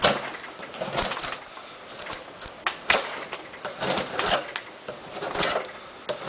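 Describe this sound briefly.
Benchmade Mini Dejavoo folding knife with an S30V steel blade whittling a clamped wooden block: a series of irregular scraping cuts with sharp snaps as curls of wood come off.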